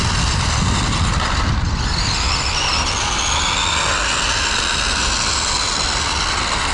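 WPL D32 RC kei truck's small electric motor and gears whining at full speed, the pitch rising and falling as it speeds up and turns, over wind rumble on the microphone.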